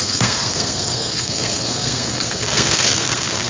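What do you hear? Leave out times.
Insects chirring steadily at a high pitch.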